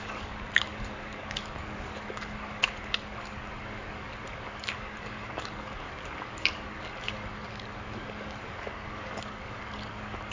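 Close-up mouth sounds of a man chewing and gnawing barbecued pork rib meat off the bone, with scattered sharp wet clicks and smacks.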